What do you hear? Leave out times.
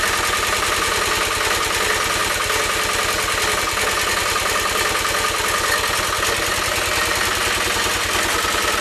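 Lombardini 6LD 325 single-cylinder air-cooled diesel, a Hispanomotor-built LDA 520 driving a water pump, cold-started on its electric starter motor. The starter has a broken solenoid, so a tool is held across its terminal.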